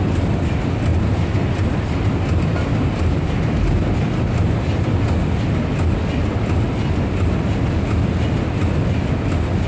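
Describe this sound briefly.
Large steam pumping engines running in a big engine hall: a steady low mechanical rumble and clatter.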